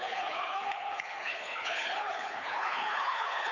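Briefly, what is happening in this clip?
Live basketball game sound in a gymnasium: a ball dribbling and bouncing on the hardwood court, with a steady mix of players' and spectators' voices.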